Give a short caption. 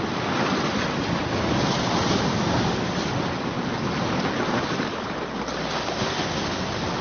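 Ocean surf: waves breaking and washing in.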